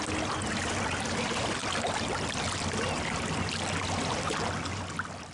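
Soft water ambience, gentle lapping and trickling with small splashes, fading out near the end.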